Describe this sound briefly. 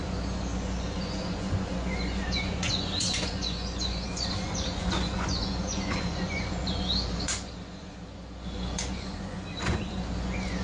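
Small birds chirping over and over over a steady low hum, with a few sharp taps of an egg shell knocked against the rim of a bowl.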